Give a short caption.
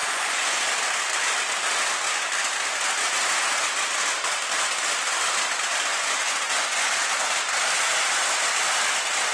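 A long string of firecrackers going off in one continuous, dense crackle, with no break.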